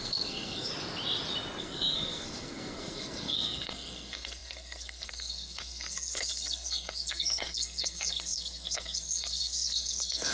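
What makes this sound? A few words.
deer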